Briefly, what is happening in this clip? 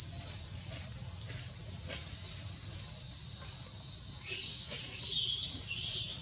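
Steady, shrill insect chorus droning without a break.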